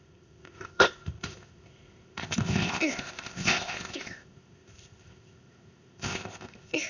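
Phone chargers being pushed by hand into a fabric bag's zippered pocket: cloth and plastic rustling in two bursts, with a sharp click about half a second in.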